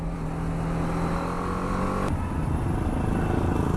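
BMW G 310 R's single-cylinder engine on its stock exhaust, heard from the saddle at riding speed. Its note climbs steadily for about two seconds, then breaks off sharply, leaving a lower rumble of engine and wind.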